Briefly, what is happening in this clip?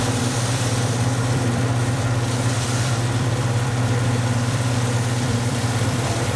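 Skid steer loader's engine running at a steady speed, a constant low hum.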